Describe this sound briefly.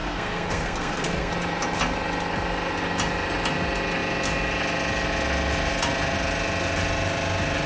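Hydraulic press running steadily under load, its pump motor giving a steady hum, as the ram squeezes a pile of soft gel-filled balls; a few sharp clicks come through now and then.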